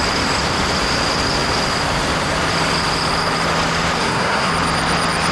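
Outdoor ambience of insects singing high and steady over a soft hiss, with a rapid pulsing high trill joining about four seconds in. A low steady hum comes in about two and a half seconds in.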